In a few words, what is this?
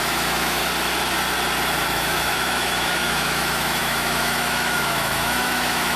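stump grinder engine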